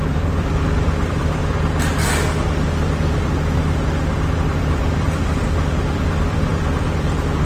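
Hydraulic excavator's diesel engine running steadily, with a brief hiss about two seconds in.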